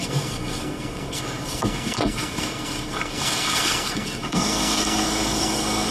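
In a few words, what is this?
power seat motor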